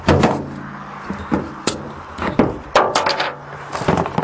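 Ford diesel truck engine idling steadily, with about half a dozen sharp clicks and knocks over it, louder than the engine.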